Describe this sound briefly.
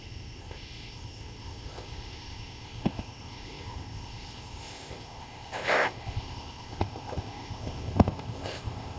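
Insects chirping steadily at night over a low rumble of distant thunder that swells and fades.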